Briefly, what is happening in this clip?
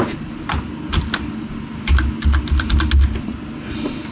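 Computer keyboard being typed on.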